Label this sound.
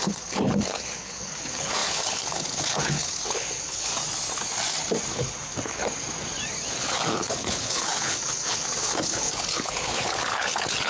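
clatter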